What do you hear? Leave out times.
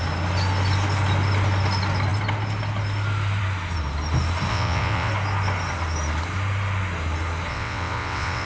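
Diesel engine of a Komatsu D51 crawler bulldozer working as it pushes dirt.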